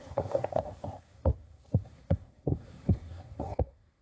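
A run of short, muffled thumps, unevenly spaced at about two a second, with the loudest about three seconds in.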